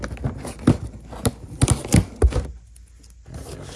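Fingernails picking and scratching at packing tape on a cardboard box flap: a quick string of sharp scrapes and clicks, with a brief pause about three seconds in.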